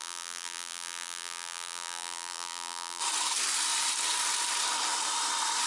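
Bathtub tap running: a steady gush of water from the spout into the tub, with a steady whistle-like tone in the rush.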